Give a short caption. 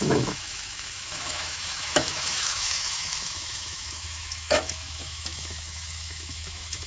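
Chicken and bacon frying in teriyaki sauce with a steady sizzle, and a few short knocks of a cooking utensil now and then.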